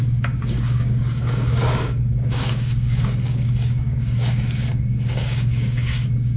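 Paintbrush bristles swishing and scraping across a plaque in a series of short strokes as acrylic paint is spread, over a steady low hum.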